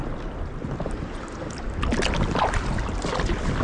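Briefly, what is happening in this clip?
Sea-kayak paddling: the paddle blades dip and splash in the sea and water washes against the folding kayak's hull in uneven bursts.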